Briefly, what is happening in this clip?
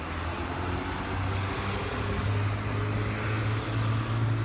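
A large road vehicle's engine passing close on a city street.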